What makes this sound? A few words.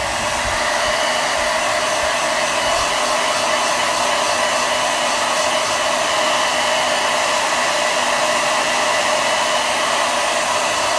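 hair dryer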